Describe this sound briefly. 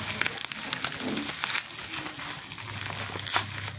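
Plastic bubble-wrap packaging crinkling and crackling as it is handled and pulled open.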